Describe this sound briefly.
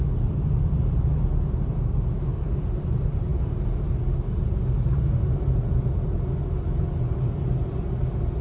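Steady low rumble of a car's engine and tyres on wet pavement, heard from inside the cabin while driving.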